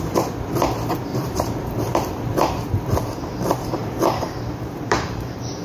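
Kitchen knife chopping onion on a cutting board: uneven knocks of the blade on the board, about two a second, stopping near the end.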